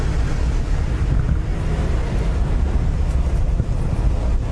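Steady low rumble of wind buffeting the microphone of a moving vehicle, mixed with its engine and road noise while driving.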